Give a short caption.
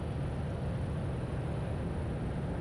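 An engine running steadily at a constant speed: a low, even hum that neither rises nor falls.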